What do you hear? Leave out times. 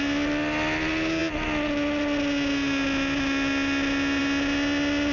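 Motorcycle engine under way, heard from the bike.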